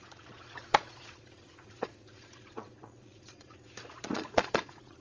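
A knife chopping raw chicken on a thick wooden chopping board: sharp knocks at uneven intervals, coming thick and fast near the end. Under them, water sloshes and trickles as leafy greens are washed by hand in a bowl of water.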